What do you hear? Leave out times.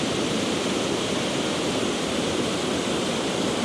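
Small waterfall rushing steadily into a pool: an even, unbroken hiss of white water.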